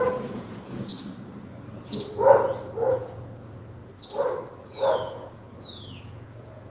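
A dog barking five times, mostly in pairs. Birds call with two high falling whistles about two thirds of the way through.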